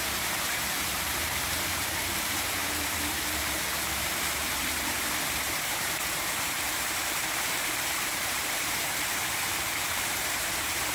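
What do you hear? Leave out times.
Fountain water jets splashing and falling into the pool: a steady, unbroken rush of water.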